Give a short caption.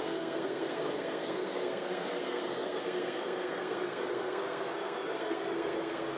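Small electric motors and hydraulic pump of radio-controlled construction models, running with a steady whir and a constant hum.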